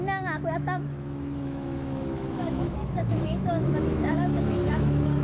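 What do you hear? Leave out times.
A motor vehicle's engine running nearby.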